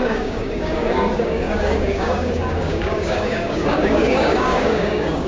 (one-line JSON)
{"title": "Girón, Santander. Tabacalera", "date": "2010-02-07 06:06:00", "description": "Santader es una zona productora de Tabaco, en las tabacaleras se negocian las distintas clases de hojas, si son para el exterior o para el relleno. El audio es el ambiente de negocios boca a boca.", "latitude": "7.07", "longitude": "-73.17", "altitude": "696", "timezone": "America/Bogota"}